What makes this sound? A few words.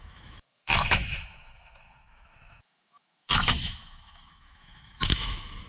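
gunfire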